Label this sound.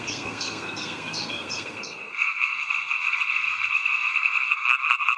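tree frog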